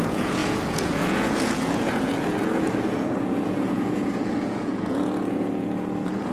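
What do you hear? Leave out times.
Stadium Super Truck V8 race engines running hard on a wet track, the engine note climbing and dropping over and over as the trucks accelerate and shift through the gears, with a hiss of water spray off the tyres.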